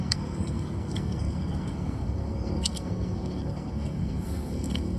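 Person chewing and biting food with the mouth close to the microphone, giving scattered small crunches and clicks, over a steady low hum.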